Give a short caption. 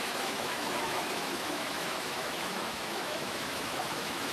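Water of a shallow rocky mountain stream running and splashing over stones: a steady rushing hiss.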